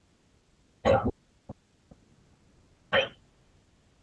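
Two short throat sounds from a person, such as a hiccup or small cough, about two seconds apart, with two faint clicks between them.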